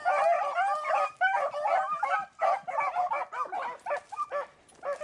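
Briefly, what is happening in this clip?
A pack of beagles baying on a rabbit's scent, several hounds giving voice over one another.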